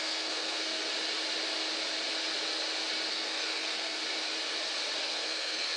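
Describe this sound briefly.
Hand-held hair dryer running steadily, blowing air through long wet hair during a blow-dry, a continuous even rush of air.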